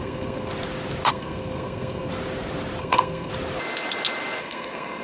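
Sharp clicks and light ticks of a precision screwdriver's metal bit engaging the small screws in a Milwaukee tape measure's plastic case as they are backed out: one loud click about a second in, a double click near three seconds, then a few faint ticks.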